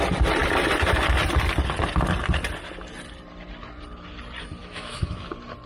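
Dug-up scrap metal from metal detecting (bits of aluminium, nails, a shotgun shell) clattering and rattling as it is shaken out of a cloth finds pouch onto a rubber car-boot mat, for about three seconds; then quieter, with a faint rustle and one small click.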